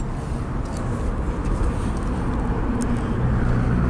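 A low engine hum, growing louder about three and a half seconds in.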